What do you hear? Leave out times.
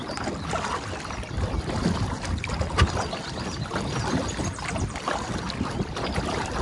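Kayak moving across choppy canal water: water splashing and lapping against the hull, with wind buffeting the microphone. A few sharp knocks stand out.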